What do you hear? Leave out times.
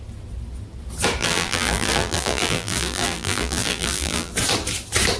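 A tarot deck being shuffled by hand: a fast, steady patter of card clicks.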